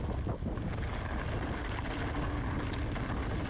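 Mountain bike descending a loose gravel track at speed: wind buffeting the microphone over the steady crunch of tyres on gravel and the rattle of the bike over the stones.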